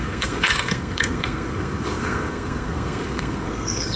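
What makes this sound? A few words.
rifle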